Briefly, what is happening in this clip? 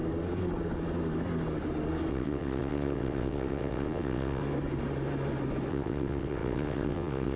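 Yamaha Blaster ATV's two-stroke single-cylinder engine under way, revving up and falling back over and over as the throttle is worked.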